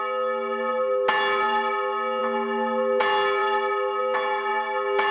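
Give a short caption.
Church bell, the fourth of an eight-bell ring, being swung up.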